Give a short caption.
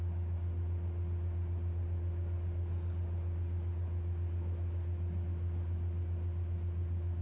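Class 142 Pacer diesel railbus heard from inside the passenger saloon.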